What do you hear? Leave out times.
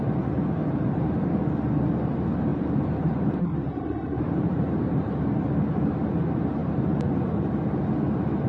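A steady low rumble of continuous noise at an even level.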